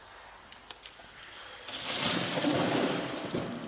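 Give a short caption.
Hand tools working on metal engine parts: a few light clicks.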